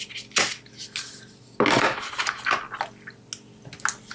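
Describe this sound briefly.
Paper and cardboard packaging being handled and rustled.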